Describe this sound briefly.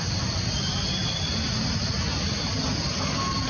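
Forest ambience: a steady high-pitched insect drone over a constant low rumble, with a few faint, brief whistled notes.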